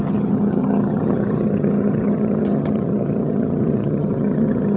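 Motorboat engine running with a steady, even drone. A couple of faint clicks about three seconds in.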